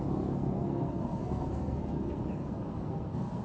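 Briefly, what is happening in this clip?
Steady low rumble of motor engines running, with a pitched hum that shifts now and then.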